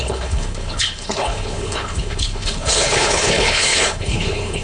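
A person slurping instant noodle soup: a loud slurp about three seconds in, lasting around a second, after a run of small clicks from a fork against the noodle cup and chewing.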